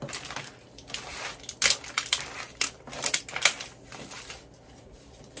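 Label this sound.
candy wrapper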